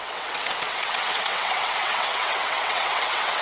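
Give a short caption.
Model railway train, a Class 67 locomotive hauling a rake of eight coaches, running on the layout track: a steady rolling, hissing rumble of wheels on rail.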